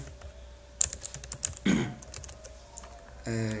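Computer keyboard being typed on: quick runs of key clicks, mostly about one to two seconds in, as a web address is entered.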